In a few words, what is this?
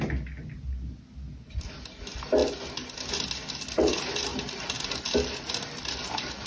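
washing machine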